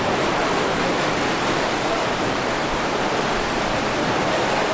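Sea waves surging and washing against the rocks at the cave's mouth, a steady rushing noise that swells and eases.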